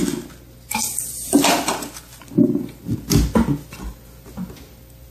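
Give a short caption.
Small plastic repair-kit packets being handled on a wooden table.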